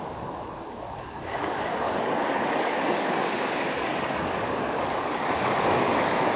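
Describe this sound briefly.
Small waves washing in and breaking on a sandy shore.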